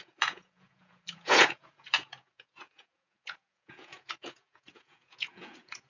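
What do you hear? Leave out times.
A person chewing food by mouth close to the microphone, with a run of short crunches and wet mouth clicks.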